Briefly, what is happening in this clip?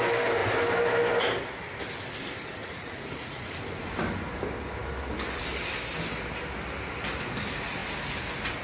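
Electric wire-rope hoist (winch) running with a steady motor hum and whine as it moves a motorcycle lift platform on a test run.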